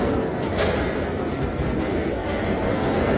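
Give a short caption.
Ride noise aboard an R160A-1 New York City subway car under way.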